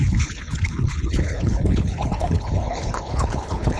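Wind buffeting the microphone, a gusting low rumble that rises and falls, with faint scattered clicks above it.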